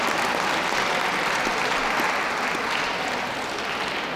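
Audience applauding steadily, the clapping easing off slightly toward the end.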